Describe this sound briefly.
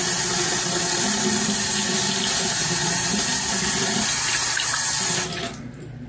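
Bathroom sink tap running steadily as water is used to wet the face during a wet shave.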